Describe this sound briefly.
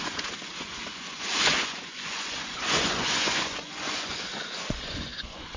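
Wind buffeting the microphone in three rushing gusts.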